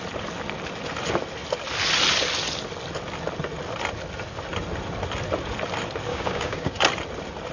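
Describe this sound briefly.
Mountain bikes riding on a trail: scattered clicks and knocks from the bikes over a steady hiss.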